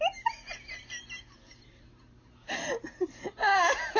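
Person giggling in short, choppy bursts, then after a brief pause breaking into louder, high-pitched laughter.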